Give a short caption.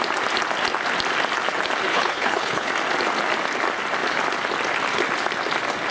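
Audience applauding steadily.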